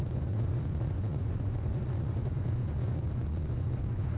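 Steady low rumble of outdoor background noise, even in level, with no bird calls.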